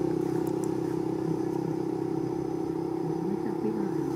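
Steady low engine drone of an idling motor, even and unbroken.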